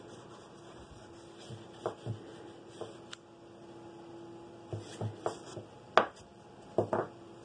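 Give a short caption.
Hands working a paper pattern and blue painter's tape on a wooden block: scattered rustles, rubs and taps, with a few sharper snaps.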